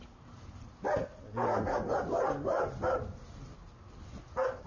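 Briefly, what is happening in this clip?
A dog barking repeatedly.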